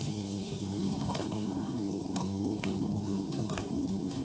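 Small chunks of seasoning dropped by hand into a pot of fish heads in water: a few faint, scattered taps over a steady low hum.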